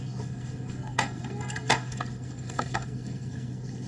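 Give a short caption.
Dinner plates clinking and knocking on a table as they are handled and set down.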